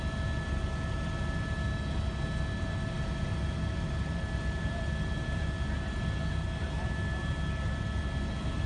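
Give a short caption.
Helicopter cabin noise in flight: a loud, steady low drone from the rotor and turbine engine.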